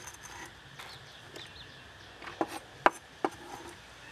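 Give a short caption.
Heavy kitchen cleaver knocking on a wooden cutting board while chopping chilies.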